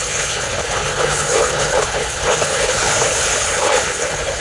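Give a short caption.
Brown garlic sauce sizzling and bubbling in an aluminium pan as water is poured into it, with a metal ladle clinking and scraping against the pan again and again.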